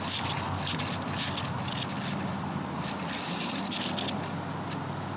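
A live luna moth pupa wriggling inside its silk cocoon, spun in a dry hickory leaf, after a gentle squeeze disturbed it. It makes a faint, dry scratching rustle of quick small ticks, which thins out about three and a half seconds in.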